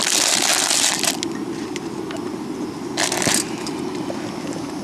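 Plastic food packaging crinkling as it is handled, loudest in the first second and a half, with another short rustle about three and a half seconds in.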